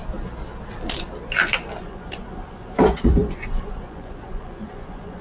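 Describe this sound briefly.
Paper and card stock being handled on a craft mat: a couple of brief rustling scrapes.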